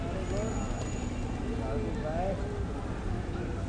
Bishop Lucey Park, Grand Parade, Cork City - Bishop Lucey Park
Peace Park on a wet and humid August afternoon. Pigeons and people drinking cans abound.
Recorded onto a Zoom H5 with an Audio Technica AT2022 on a park bench.
13 August, ~13:00